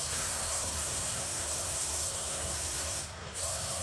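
Airbrush hissing steadily as it sprays paint. The spray cuts off briefly about three seconds in, then starts again.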